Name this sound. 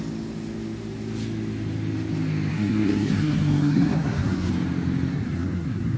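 car engine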